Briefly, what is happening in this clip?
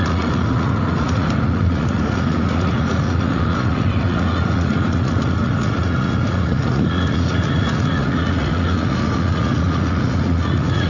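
Steady road and engine noise heard inside a car cruising at highway speed: a constant low drone with tyre noise.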